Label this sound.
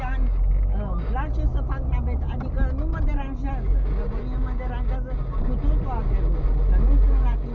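car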